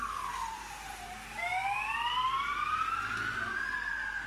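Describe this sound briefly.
Several police and ambulance sirens wailing at once as the vehicles drive past.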